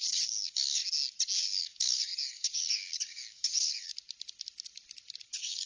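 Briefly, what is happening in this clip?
Swiftlet lure call recording: a dense, continuous chatter of swiftlet chirps and twitters, high and thin with no low tones, broken only by a few brief lulls. This is the kind of call track played in swiftlet houses to draw edible-nest swiftlets in to roost and nest.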